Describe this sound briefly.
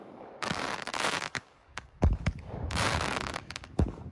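Aerial fireworks going off: many sharp bangs in quick, uneven succession, with stretches of crackling between them.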